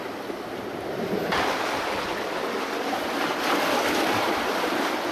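Sea surf washing against the rocks, a steady rushing noise that swells about one and a half seconds in.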